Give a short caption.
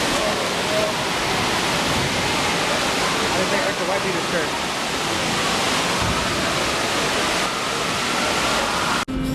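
Steady rush of spraying and pouring water from an indoor water park's play structure.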